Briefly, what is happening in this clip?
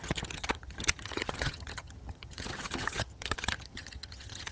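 A small zip-lock plastic bag stuffed with crumpled paper being squeezed and turned in the fingers, giving a dense run of irregular crinkles and crackles.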